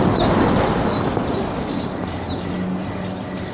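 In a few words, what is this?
wind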